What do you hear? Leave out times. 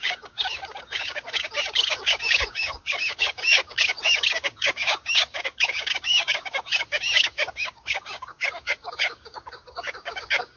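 Chukar partridges calling.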